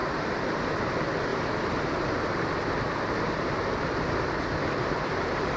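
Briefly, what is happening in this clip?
Steady rush of flowing creek water, with no distinct events.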